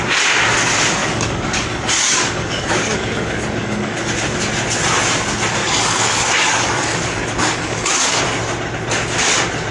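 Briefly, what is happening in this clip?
Scrap corrugated galvanized iron roofing sheets being thrown and stacked in a truck's metal cargo box: a steady clatter and scrape of sheet metal.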